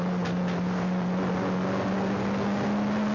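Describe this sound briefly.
Race car engine heard from inside the stripped, roll-caged cabin, held at high revs and rising slowly in pitch along the straights.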